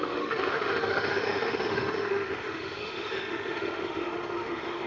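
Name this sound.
model train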